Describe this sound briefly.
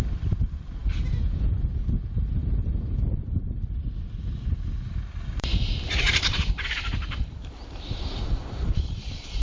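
A flock of vultures squabbling over a carcass, giving harsh calls off and on.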